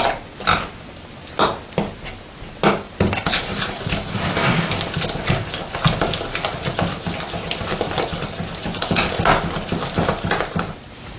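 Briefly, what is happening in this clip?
Metal spoon and fork clinking and scraping against a glass mixing bowl as pancake batter is made. First come a series of separate taps and clinks.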